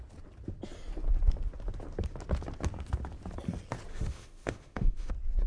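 Children's feet running and stamping on a stage floor: a quick, irregular patter of steps and knocks with heavier dull thuds about a second in and again near the end.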